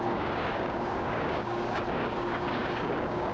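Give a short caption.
Kawasaki SX-R 1500 stand-up jet ski's four-cylinder engine running steadily underway.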